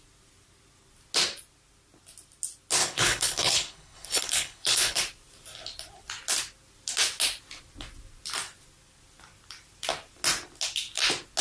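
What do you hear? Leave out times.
Toy cars cracking and crunching under high-heeled shoes.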